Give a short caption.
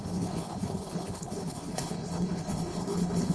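Wood lathe motor running with a low, steady hum while a cloth is held to the turning bowl.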